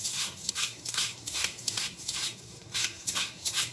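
Salt shaken from a shaker bottle over a bowl of salad: a regular rattle of short shakes, about three a second, over a faint steady low hum.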